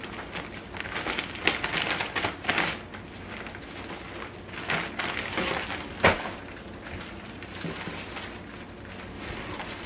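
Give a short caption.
Plastic packaging bag crinkling and rustling while items are handled and lifted out of a cardboard shipping box.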